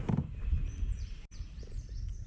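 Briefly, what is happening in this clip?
Wind rumbling on the microphone on a kayak.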